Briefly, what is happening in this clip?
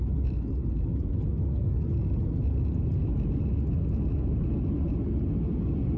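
Boeing 737 MAX cabin noise during the landing: a loud, steady low rumble of the engines and rushing air.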